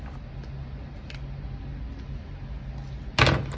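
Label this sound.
marker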